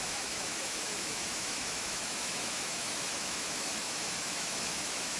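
Waterfall cascading down rock slabs: a steady, even rush of water.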